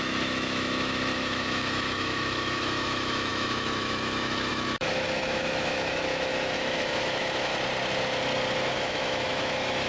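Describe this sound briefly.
Diesel engines of heavy-haulage trucks running steadily at low speed.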